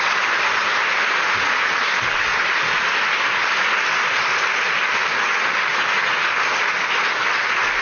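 Audience applauding steadily in a hall, fading away near the end.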